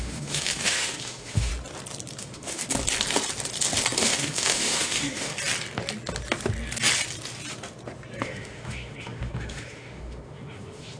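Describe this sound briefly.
Trading-card pack wrappers being torn open and crinkled.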